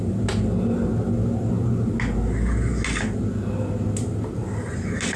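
Knife blade clicking against a ceramic plate as a block of Spam is sliced into sticks: a few sharp, separate clicks over a low steady hum.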